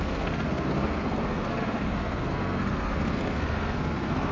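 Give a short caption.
Automatic car wash machinery running around the car, heard from inside the cabin: a loud, steady mechanical noise.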